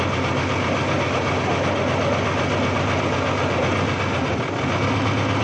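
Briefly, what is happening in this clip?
Old backhoe's engine running steadily.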